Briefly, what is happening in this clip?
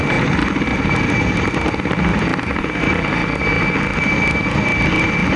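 Aérospatiale Puma military helicopter hovering low: a steady, rapid rotor beat with a high, even turbine whine over it.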